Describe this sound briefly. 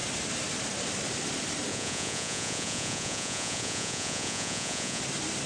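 Sprinkler installation spraying a fine water mist, a steady, even hiss.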